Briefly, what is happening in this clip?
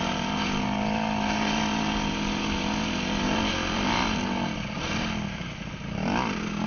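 Dirt bike engine running while riding, its revs rising and falling with the throttle.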